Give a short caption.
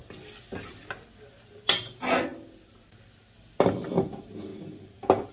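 A spatula stirring food in a wok, with sharp knocks and scrapes against the pan at irregular intervals and a faint sizzle from the low heat.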